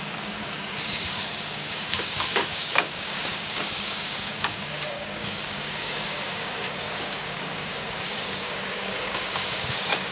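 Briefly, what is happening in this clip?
Automatic tissue paper band-saw cutting and packing machinery running: a steady hum with a high hiss over it, broken by sharp mechanical clacks a few times.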